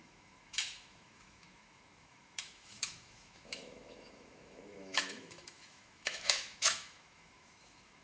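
Metal lightsaber hilt parts handled and taken apart: a scattered series of sharp clicks and clacks, with a short scraping rattle about halfway through.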